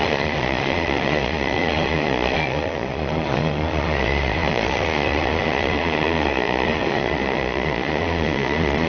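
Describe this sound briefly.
Interior of an Aizu Railway railcar running through a tunnel: a steady, loud rumble of wheels on rail and running gear, with a constant low hum and a thin steady high whine over it.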